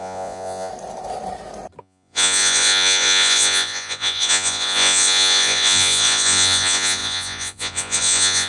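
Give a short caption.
Dozens of glass marbles tipped out of a plastic toy dump truck, clattering and rolling down grooved wooden wave-slope tracks. It is a dense, continuous run of clicks and knocks as the marbles strike the wood and each other.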